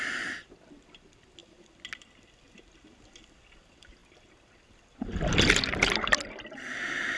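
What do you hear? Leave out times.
Scuba diver breathing through a regulator underwater.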